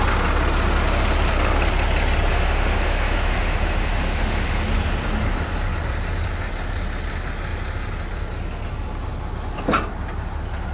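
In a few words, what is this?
truck engine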